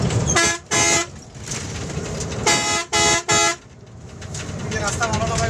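Bus horn honking five short blasts: two about half a second in, then three about two and a half seconds in. Between and under them runs the steady low rumble of the moving bus's engine and tyres on the road.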